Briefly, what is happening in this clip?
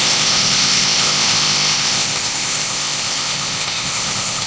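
Band sawmill running steadily, its blade sawing through a log.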